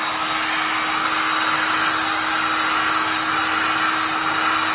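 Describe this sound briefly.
Electric heat gun blowing hot air over wet poured resin: a steady rushing of air with a constant motor hum.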